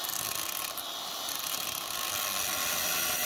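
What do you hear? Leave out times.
Angle grinder with a thin cut-off wheel cutting slits into the steel rivet heads of a rusty truck frame crossmember, so the heads can be sheared off.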